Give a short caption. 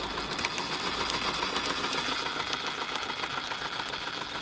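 Märklin 4122/11 vertical live-steam toy engine running fast: a rapid, even mechanical clatter with a steady steam hiss.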